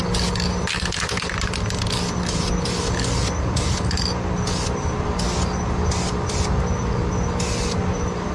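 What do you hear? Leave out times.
Aerosol spray paint can sprayed in many short hissing bursts through a camouflage stencil, laying black paint onto a boat hull.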